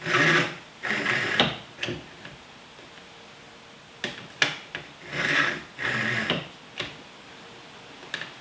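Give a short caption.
Homemade plywood quick-release vise mechanism being worked by hand.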